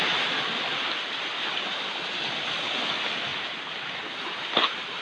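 Surf washing onto a shore of rounded stones, with wind: a steady rushing noise, broken by two brief sharp knocks near the end.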